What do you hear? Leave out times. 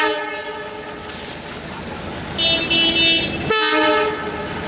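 Diesel-electric locomotive horn blowing as the train approaches a level crossing.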